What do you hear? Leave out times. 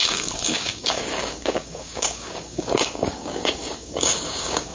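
Close-miked eating of chicken pizza: crisp crust biting and crunching in many short, sharp crackles between chewing.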